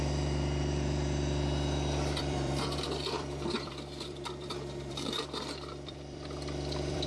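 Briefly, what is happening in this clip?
Kubota BX25's three-cylinder diesel engine running steadily while its backhoe digs in rocky ground, with the bucket scraping and knocking against rocks.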